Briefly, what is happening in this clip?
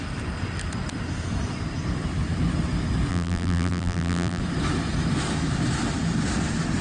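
Loaded autorack freight cars rolling past with a steady rumble of steel wheels on rail.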